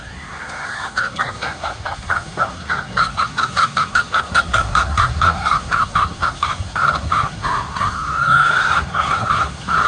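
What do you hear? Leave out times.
Chickens calling.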